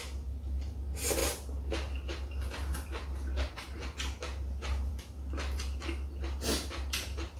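Close mouth sounds of a man chewing food: a run of short, irregular wet clicks and smacks. Near the end, chopsticks click on the dishes. A steady low hum sits underneath.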